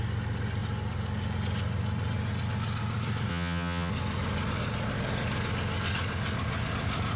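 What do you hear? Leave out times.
Two diesel freight locomotives passing, a Norfolk Southern unit leading a CSX unit: a loud, steady low engine drone over a hiss of wheels on rail.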